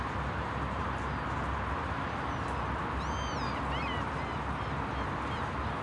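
Steady outdoor background hiss, with a bird giving a few short, high, arching and falling calls about halfway through.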